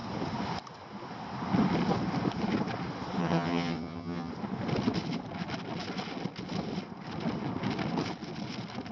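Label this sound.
wind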